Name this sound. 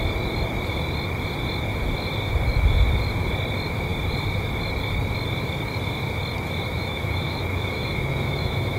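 crickets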